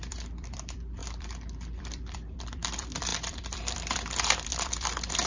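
Clear plastic packaging bags around new phone cases crinkling as they are handled and pressed, in irregular rustles that get busier about halfway through.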